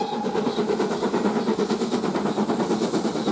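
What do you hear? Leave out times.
BR Standard Class 4 2-6-4 tank locomotive 80078 hauling a train of coaches past at speed.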